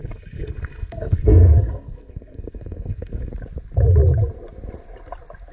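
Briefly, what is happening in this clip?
Muffled underwater sound of water rushing and gurgling around the camera, with a few louder low thumps.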